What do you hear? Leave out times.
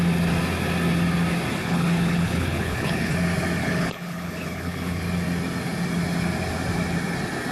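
Kubota DC70 combine harvester's diesel engine running steadily as the machine crawls through a muddy paddy.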